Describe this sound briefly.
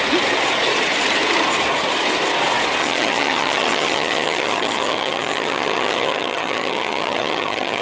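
A 2.5-inch gauge LBSC Ayesha live-steam miniature locomotive running steadily along the track, heard close up from a camera riding on the engine.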